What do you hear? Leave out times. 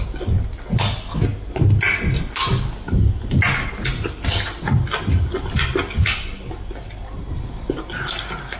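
Close-miked chewing and wet mouth smacks of a man eating pounded yam, ogbono soup and meat by hand.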